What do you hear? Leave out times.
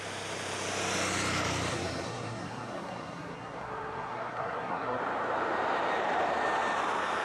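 Cars passing on the road one by one.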